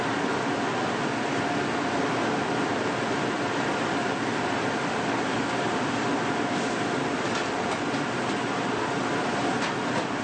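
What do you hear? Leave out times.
Steady whirring noise with faint humming tones through it, broken now and then by a few light clicks or clatters, as of kitchen machinery.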